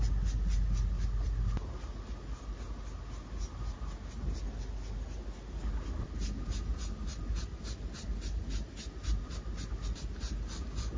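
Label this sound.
glue brush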